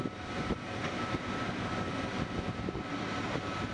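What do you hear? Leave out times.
Heavy diesel excavators running and digging: a steady low engine drone with a thin high whine above it and a few sharp clanks.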